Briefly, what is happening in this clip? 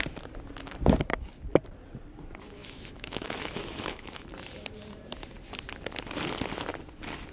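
Paper sugar sacks rustling and crinkling as they are gripped, lifted and slid across a metal truck bed.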